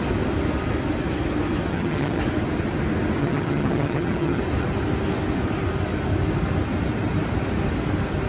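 Steady low rumble of road traffic and diesel construction-machinery engines, with a constant engine hum and no distinct knocks or impacts.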